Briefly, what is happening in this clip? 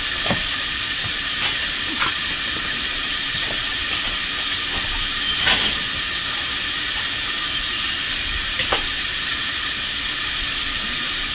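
Burgers sizzling on a gas barbecue grill: a steady hiss.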